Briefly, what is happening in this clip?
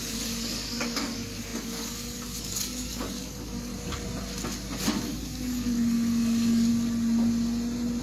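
An excavator's diesel engine runs steadily while digging, with scattered knocks and clanks.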